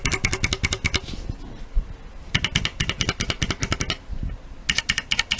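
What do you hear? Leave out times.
Mechanical keyboard switches on a hot-swap Corne split keyboard in a plate case being pressed rapidly in a sound test.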